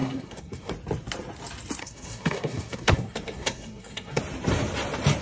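Irregular knocks and clatter over steady background noise as a plastic pet carrier is handled and loaded into the bed of a pickup truck.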